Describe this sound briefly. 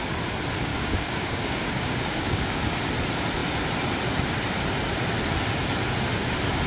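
Mountain waterfall cascading down a rocky chute between boulders, a steady, even rush of water close to the microphone.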